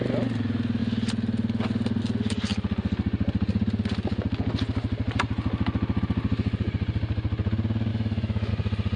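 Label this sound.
ATV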